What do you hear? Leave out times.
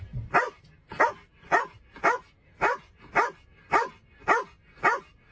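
A shepherd-type police K-9 dog barking in the rear kennel of a patrol car.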